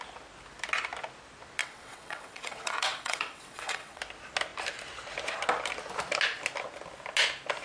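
Irregular plastic clicks and knocks from the hard shell of a Coleco Super Action Controller being handled and pried apart, with sharper snaps near the end as a front piece pops off.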